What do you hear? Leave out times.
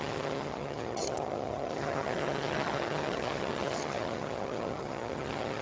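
Surf breaking on the beach and wind on the microphone.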